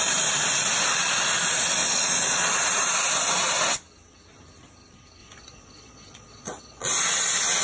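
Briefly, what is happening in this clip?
A power sprayer's cleaning wand jets a steady, hissing spray onto the engine's intake valley to wash off caked oil and grime.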